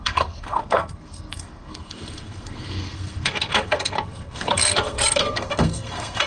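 Ratchet wrench with a 9/16 socket clicking in quick runs, with small metal clinks, as the bolts holding a pool pump motor to its stand are turned out. The clicking is densest in the second half.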